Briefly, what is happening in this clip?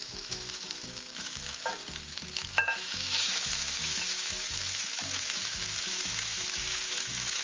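Soy-sauce-glazed thin-sliced pork belly sizzling as it is scraped from a frying pan onto a hot griddle plate with a wooden spatula.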